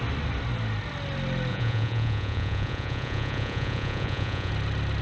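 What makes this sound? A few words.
car engine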